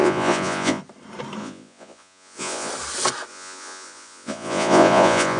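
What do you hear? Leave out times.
Hands handling something: rustling and scraping noise in three separate bursts.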